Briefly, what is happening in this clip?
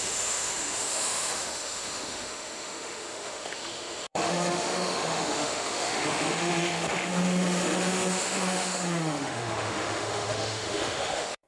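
Model railway trains running on the layout: the locomotives' electric motors hum steadily with running noise from the track.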